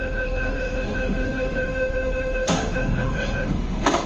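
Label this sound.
train doors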